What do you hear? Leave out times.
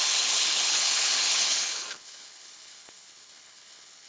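Handheld gas torch flame hissing steadily as it preheats a thick half-inch steel bar joint before MIG welding, so the weld doesn't start cold.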